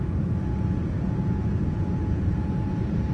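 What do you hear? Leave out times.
Steady cabin noise of a Boeing 787-9 airliner on approach, heard from a window seat beside the wing: a low rumble of engines and airflow with a faint high whine held on one note.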